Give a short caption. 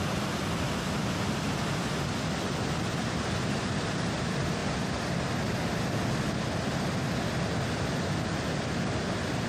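Steady rushing of muddy flash-flood runoff flowing down the creek channel.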